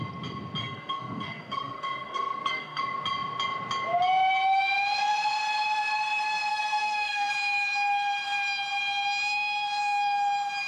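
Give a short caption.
Saxon-Meyer 0-4-4-0 compound articulated narrow-gauge steam locomotive working a freight train, its exhaust beating in a quick even rhythm.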